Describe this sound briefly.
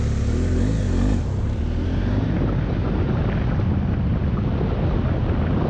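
BMW F800 motorcycle's parallel-twin engine running steadily.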